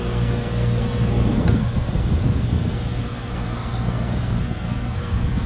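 HVAC equipment running with a steady low hum and rumble, and a single sharp click a little under one and a half seconds in.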